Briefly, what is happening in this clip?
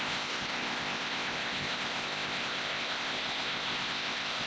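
A small waterfall, about 16 m high, making a steady rushing roar of falling water.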